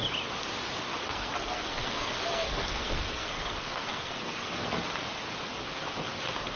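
Steady outdoor background hiss, like a breeze in the yard's leaves, with a few faint clicks and knocks.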